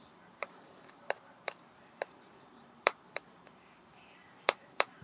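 A series of light, sharp clicks and taps at an irregular pace, coming closer together near the end, over quiet room tone.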